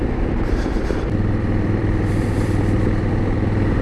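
Motorcycle engine running steadily on the road at cruising speed, over a constant rush of noise. About a second in, its note settles into a steady, even pitch.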